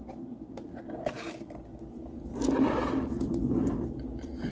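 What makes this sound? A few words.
spoon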